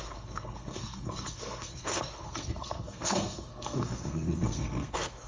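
French bulldog sniffing a hand up close: low snuffling with two short, sharp sniffs about two seconds in and a second later, the second the loudest.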